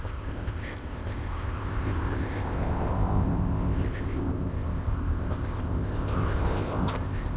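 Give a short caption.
City street traffic.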